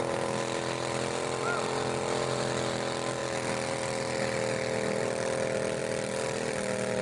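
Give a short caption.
Garden tractor engine running steadily for the whole stretch.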